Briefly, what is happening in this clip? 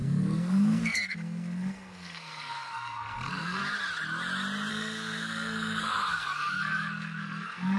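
FSO Polonez engine revving up and down over and over while its tyres squeal in long, wavering bursts as the car slides through drifts on concrete.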